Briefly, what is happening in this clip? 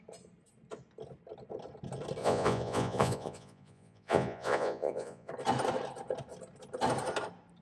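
Socket ratchet wrench clicking as it runs 13 mm nuts down on mounting studs, drawing a plate heat exchanger up evenly against its mount. A few scattered clicks come first.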